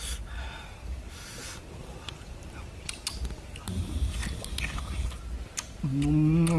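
A person eating: a few soft crunches and sharp clicks of biting and chewing. About five and a half seconds in comes a steady hummed "mmm", the loudest sound here.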